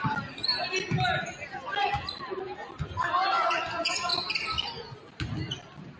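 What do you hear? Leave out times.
A basketball being dribbled on a hardwood gym floor, short thumps at uneven intervals in an echoing gym.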